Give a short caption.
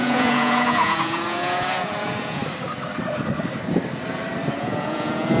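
Rotax Max 125 cc two-stroke kart engines racing on the circuit, several overlapping, their pitch rising and falling with the throttle.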